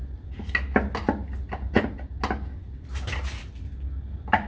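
Scattered light clicks and knocks as a plastic oil funnel and the pulled dipstick are handled in the engine bay, over a steady low hum.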